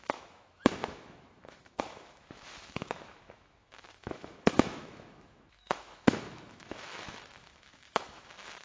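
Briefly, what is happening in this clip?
Aerial fireworks shells bursting in quick succession.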